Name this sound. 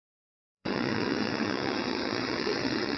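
traffic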